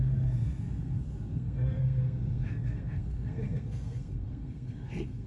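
High-speed passenger elevator car descending, giving a steady low rumble that eases and grows quieter near the end.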